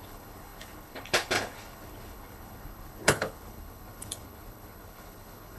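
Metal spoon and fork clinking as they are picked up and put into a bowl of noodle soup: a short cluster of light clicks about one and a half seconds in, the sharpest click a little after three seconds, and a small one a second later, over a faint steady low hum.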